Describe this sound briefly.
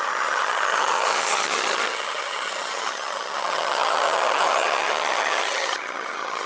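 Lorries and cars driving past on a road.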